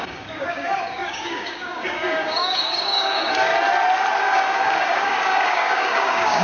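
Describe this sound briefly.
Basketball bouncing on a hardwood gym floor during a game, with players' and spectators' voices carrying through the gym.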